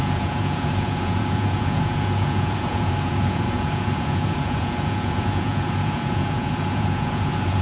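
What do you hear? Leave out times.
Dumpling-making machine running steadily.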